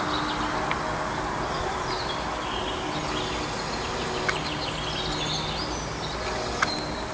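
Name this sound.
birds and traffic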